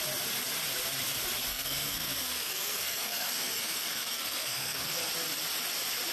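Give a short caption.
Steady hiss of rushing water.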